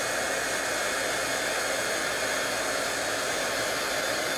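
Embossing heat gun running steadily, blowing hot air to melt embossing powder on a stamped card: an even rush of air with a faint high whine.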